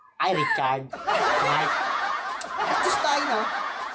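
A woman laughing with her hand over her mouth: a short burst of pulsing giggles about half a second in, then breathy, stifled laughter.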